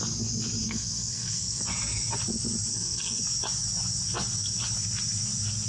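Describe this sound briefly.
Steady high-pitched insect chorus, with scattered light clicks and rustles of small movements in dry leaves and a faint steady low hum underneath.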